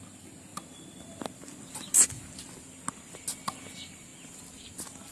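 A tennis ball bouncing on a hard court and being hit with a racket: a string of sharp, irregularly spaced pops, the loudest about two seconds in.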